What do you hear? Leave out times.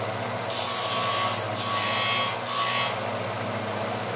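Small bench belt-and-disc sander running steadily.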